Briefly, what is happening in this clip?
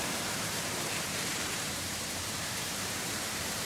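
Ceccato Hydrus Tech rollover car wash at work: its rotating side brushes scrub a van amid spraying water, making a steady rushing, splashing noise. A low motor hum from the gantry comes and goes beneath it.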